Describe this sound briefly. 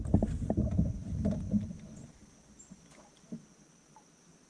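Knocks and low thumps of gear and the angler's movements against a fishing kayak's hull: two sharp knocks.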